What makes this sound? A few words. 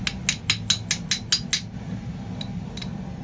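blacksmith hammer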